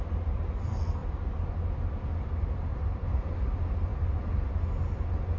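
Steady low rumble of road and engine noise inside the cabin of a 2022 Ford F-150 PowerBoost hybrid pickup cruising at highway speed, about 110 km/h, with the engine turning about 1,700 rpm.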